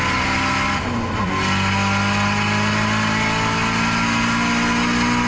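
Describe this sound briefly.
Nissan S13's SR20DET turbocharged four-cylinder engine at full load on track, its pitch climbing hard, dropping sharply at the gear changes, and falling back when off the throttle for corners before pulling again.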